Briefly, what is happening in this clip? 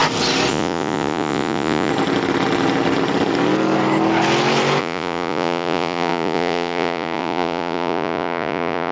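Turbocharged no-prep drag cars, a twin-turbo LS-powered Mustang and a Chevy S10 pickup, running loud through a burnout. A heavy rumble gives way to rising engine revs.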